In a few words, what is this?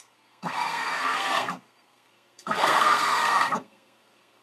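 CNC machine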